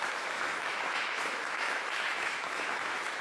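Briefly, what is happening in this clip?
Audience applauding steadily after a live performance.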